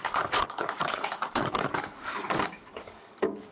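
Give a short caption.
Flex shaft drain cleaner spinning its cable in a blocked urinal drain pipe, with loud, irregular knocking and rattling as the shaft beats against a hard blockage that the plumber suspects is set cement.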